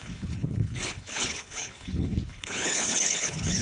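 Tamiya Lunchbox RC car's electric motor and gearbox whining, rising and falling in pitch as the throttle is worked, over low rumbling thumps.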